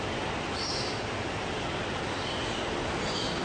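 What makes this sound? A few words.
bird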